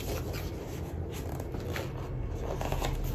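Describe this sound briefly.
Cardboard gift box being opened and an inner box slid out by gloved hands: faint scattered rustles, scrapes and light taps of card and paper.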